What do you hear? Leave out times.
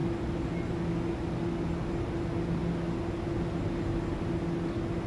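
Taiwan Railways Tze-Chiang express electric multiple unit pulling slowly out of the station: a steady electrical hum in two tones, the lower one cutting in and out, over an even rush of noise.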